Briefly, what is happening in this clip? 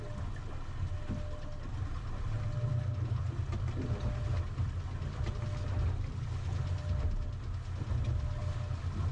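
Outboard-powered Yamaha FAST26ex pleasure boat under way: a steady, loud low engine drone mixed with wind and water rush. A faint short tone repeats at a regular pace throughout.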